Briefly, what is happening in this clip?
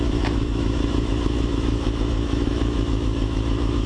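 Suzuki GSX-R1000 inline-four running at low revs as the bike rolls slowly. The engine note falls and settles into a steady low-speed run.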